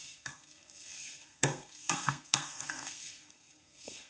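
Metal spoon stirring a wet shrimp and squid dumpling filling in a stainless steel bowl: a soft, wet mixing sound broken by several sharp clinks of the spoon against the bowl.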